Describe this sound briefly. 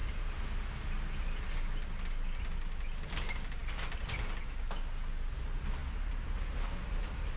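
Cabin noise from the upper deck of a London double-decker bus in motion.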